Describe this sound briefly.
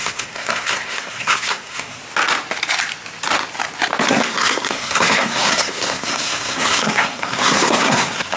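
A fabric backpack being handled and packed by hand.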